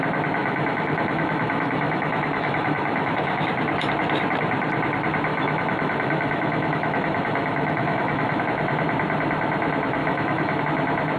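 Steady electrical buzz with a fast, even pulse, from a powered-up homebrew shortwave transceiver and its bench power supply. A few faint clicks come about four seconds in.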